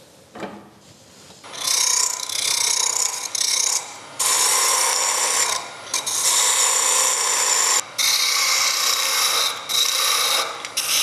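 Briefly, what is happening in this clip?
Gouge cutting a spinning wooden blank on a wood lathe.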